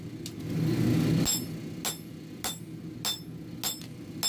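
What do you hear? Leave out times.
Hammer blows on hot steel at the anvil while the gear is forged into a meat cleaver blade.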